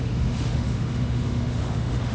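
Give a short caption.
Steady low hum over faint background noise.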